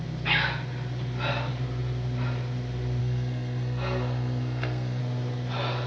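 A person breathing heavily in short, audible breaths, roughly one a second, over a steady low hum.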